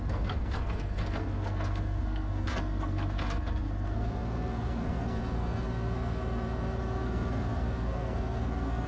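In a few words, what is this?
engine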